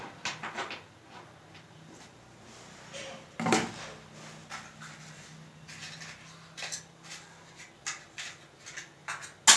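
Small steel puja vessels and plates clinking and being set down, a run of light clicks and knocks with two louder knocks, about three and a half seconds in and near the end.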